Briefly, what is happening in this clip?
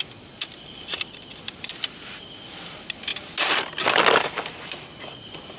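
Steady chorus of crickets.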